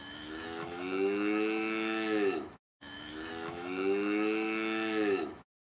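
Two long bovine moos, the same call heard twice, each about two and a half seconds long and falling in pitch at its end.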